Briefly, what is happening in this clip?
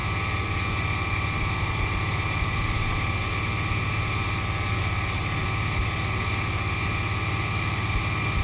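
Motorboat engine running steadily at towing speed, a constant low drone with a faint steady whine over it, mixed with the rush of the boat's wake.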